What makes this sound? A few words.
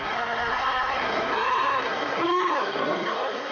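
reversing alarm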